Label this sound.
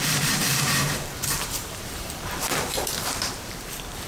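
biscuit cutting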